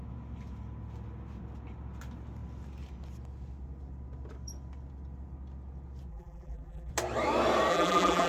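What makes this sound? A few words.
vacuum cleaner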